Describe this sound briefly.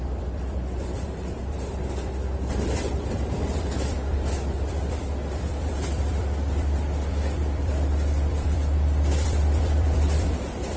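Scania Omnidekka double-decker bus's diesel engine running under way, heard from inside the lower deck: a loud, steady low drone with scattered rattles and knocks from the bus body.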